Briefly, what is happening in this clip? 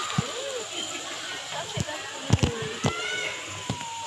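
Indistinct voices calling and water sloshing and splashing.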